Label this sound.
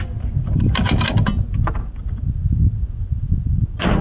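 rifle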